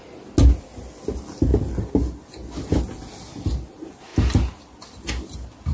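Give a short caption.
Handling noise of a camera being picked up and repositioned above a table: irregular knocks, bumps and rustling.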